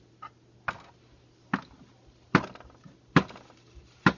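Five sharp taps on hard plastic in an even rhythm about a second apart, from a doll being knocked along a toy dollhouse.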